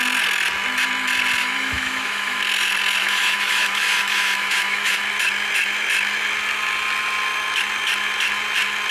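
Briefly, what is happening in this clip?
Small right-angle grinder with a sanding disc running steadily, cleaning rust off the shaft of an RV furnace blower motor.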